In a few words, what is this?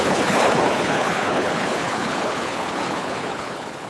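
ocean waves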